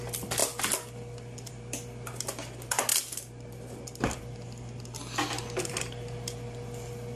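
Scattered light clicks and knocks of objects being handled on a kitchen counter, irregular and a second or so apart, over a steady low hum.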